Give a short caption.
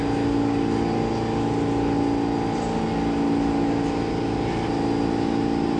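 New York City subway train standing in a station.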